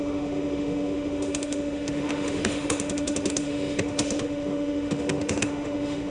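Typing on a computer keyboard: an uneven run of key clicks from about one and a half seconds in until near the end, over a steady low hum.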